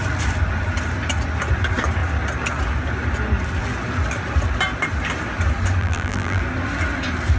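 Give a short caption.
Steady low rumble under the scene, with scattered light clinks of a spoon against a steel mixing bowl as salad is scooped into a plastic bag.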